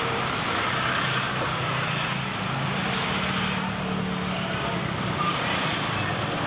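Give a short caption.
Steady road traffic noise from passing vehicles.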